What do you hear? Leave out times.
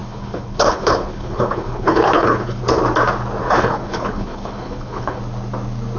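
Tabletop rod hockey game in play: metal control rods sliding and twisting in the table, with frequent sharp clacks of the player figures and puck striking each other and the boards, over a steady low hum.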